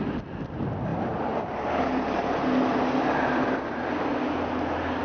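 A motor vehicle's engine running, a steady low hum with a steady tone over it, growing louder about two seconds in.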